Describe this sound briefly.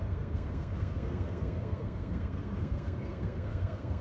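Freight train of covered hopper wagons rolling past close by, its wheels on the rails making a steady low rumble.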